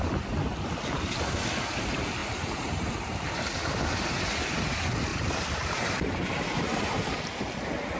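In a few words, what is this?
lake waves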